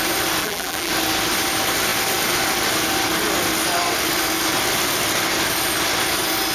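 Matzo-making machinery running: electric motors, dough rollers and conveyor chains making a steady mechanical din with a faint continuous hum.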